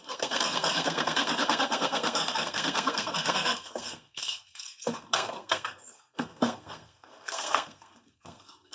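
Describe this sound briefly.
Brown packing tape being pulled off its roll and pressed onto a cardboard box.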